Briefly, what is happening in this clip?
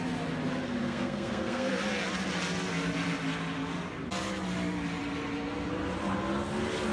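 Several winged sprint cars' V8 engines running together on a dirt oval, their pitch rising and falling as the cars circle the track.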